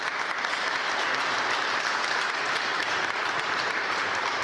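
Audience clapping steadily, tapering off near the end.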